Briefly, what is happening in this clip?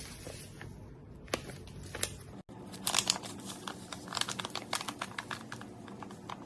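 Plastic seasoning sachet of tamarind soup base crinkling and crackling as it is handled and torn open by hand.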